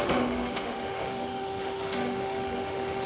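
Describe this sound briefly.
Power press running with a steady hum while hot steel rods are pressed to form their heads, with irregular sharp metal clanks from the strokes and the handling of the rods.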